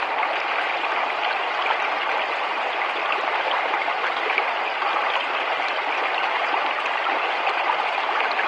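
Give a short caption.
Shallow stream running fast over rocks: a steady rush of water with scattered small splashes.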